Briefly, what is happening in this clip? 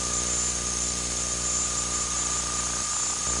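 Steady high-pitched whine over a low electrical hum and hiss: noise in an old videotape transfer, with no game sounds standing out.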